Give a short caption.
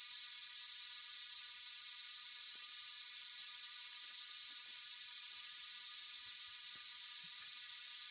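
A chorus of double drummer cicadas calling: a loud, steady, shrill buzz with no breaks.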